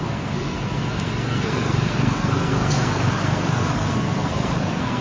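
Low, steady rumble of a motor vehicle's engine, growing louder about two seconds in and then easing slightly, with a short click about three seconds in.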